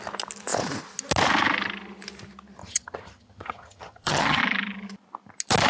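Springfield Prodigy 1911 DS pistol fired one-handed: three single shots at uneven spacing, the last two closer together, each followed by a ringing, echoing tail. Faint high metallic tinks fall between the shots.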